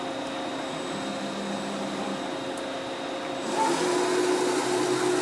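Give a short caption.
CNC lathe machinery running with a steady whirring hum.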